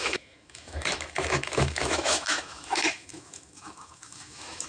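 Cardboard mailer being torn open by hand: the paper tear strip ripped along the cardboard and the flaps pulled back, a run of sharp tearing, crinkling and snapping that is busiest in the first three seconds, then lighter rustling as the contents are uncovered.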